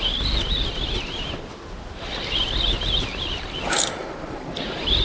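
Spinning reel cranked in bursts during a jigging retrieve, its gears giving a wavering high whine that stops and starts about every two seconds. A short sharp click about three and a half seconds in.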